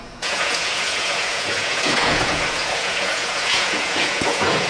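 A soccer ball being kicked on grass: a few short thumps over a steady outdoor hiss, the loudest about two seconds in and two softer ones later.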